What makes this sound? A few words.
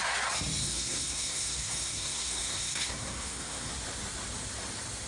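spray foam gun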